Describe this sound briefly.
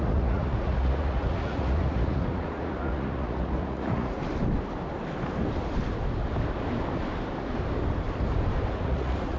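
Choppy, fast-moving river water rushing and splashing against a whitewater kayak's bow, with wind buffeting the microphone.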